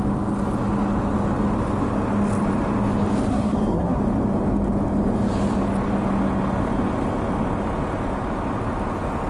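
Rear-loading garbage truck's engine running with a steady low rumble and a droning hum that fades out about seven seconds in.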